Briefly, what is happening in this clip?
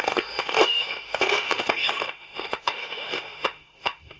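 Sony battery-powered AM radio being tuned across weak signals: crackling static with steady whistling tones between stations.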